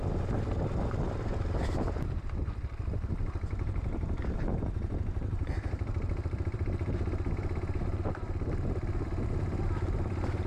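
Motorcycle engine running steadily at low speed while riding, a low rumble with rapid, even firing pulses.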